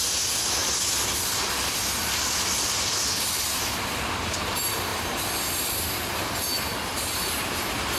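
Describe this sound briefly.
BNSF diesel-led manifest freight train passing at a grade crossing.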